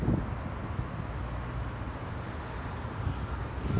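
Wind buffeting the camera microphone, a steady low rumble with gusty swells, over the background noise of city street traffic.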